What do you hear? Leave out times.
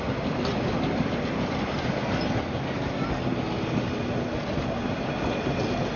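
Narrow-gauge steam railway passenger carriages rolling past, their steel wheels running over the rails with a steady noise and scattered clicks.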